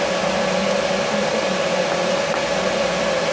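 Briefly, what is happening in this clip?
Steady hiss with a constant hum, room noise of a machine such as a fan or air conditioner.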